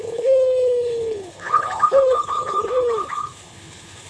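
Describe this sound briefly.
Zebra dove (perkutut) cooing in repeated bouts of short swooping coos. Three of the bouts carry a fast, higher-pitched rattling trill.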